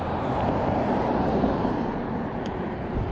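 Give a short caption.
A car driving past close by.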